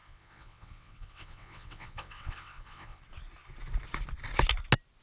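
Dek hockey play on a plastic tile court: scattered clicks and scuffs of sticks, ball and shoes on the tiles, with two sharp stick clacks about four and a half seconds in.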